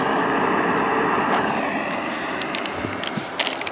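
Jetboil gas stove burner running with a steady hiss. A few light clicks and rustles from the coffee bag and steel pitcher come in the second half.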